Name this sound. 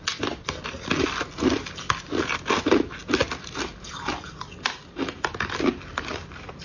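ice chewing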